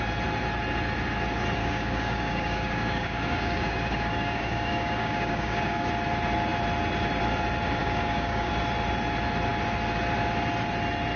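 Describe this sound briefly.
IMT 558 tractor's diesel engine running steadily under load while pulling a plough, heard from inside the cab.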